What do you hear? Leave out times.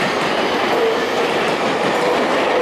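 Sotetsu 10000 series electric train arriving and braking to a stop, its Mitsubishi three-level IGBT VVVF inverter whining in tones that shift in pitch, with wheels clattering over rail joints.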